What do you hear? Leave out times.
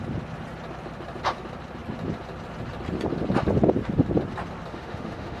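Engine running steadily at idle.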